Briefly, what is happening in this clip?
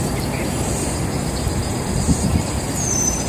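Outdoor ambience: a steady high insect drone under a constant low rumble.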